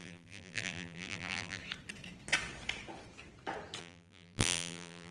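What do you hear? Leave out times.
Small clicks and rattles of a matchbox being handled.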